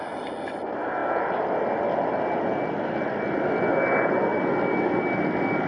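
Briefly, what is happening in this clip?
Boeing 747-400 freighter's four jet engines at takeoff power as it climbs out overhead.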